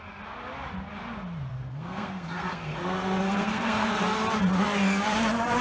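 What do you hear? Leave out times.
Rally car engine revving hard as the car approaches on a gravel stage.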